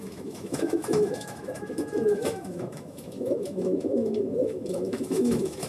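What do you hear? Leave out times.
Racing pigeons cooing inside a loft, many overlapping coos throughout.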